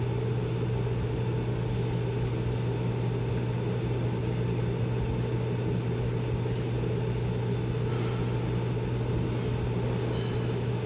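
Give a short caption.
A steady low mechanical hum with an even hiss while a pot of instant ramyeon boils.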